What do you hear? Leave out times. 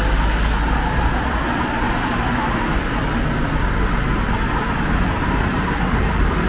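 Road traffic on a town street: a steady low rumble.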